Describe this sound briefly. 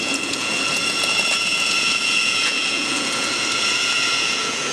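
Class 700 Desiro City electric multiple unit pulling out and gathering speed past the platform.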